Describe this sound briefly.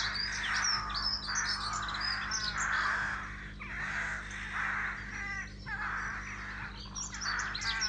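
Many wild birds singing and calling at once, a garden bird chorus of overlapping chirps, trills and phrases.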